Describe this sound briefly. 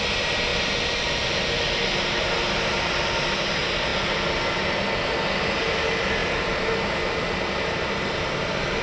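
Airbus A321-200 jet engines running steadily as the airliner taxis in, a constant rush of engine noise with a faint whine on top.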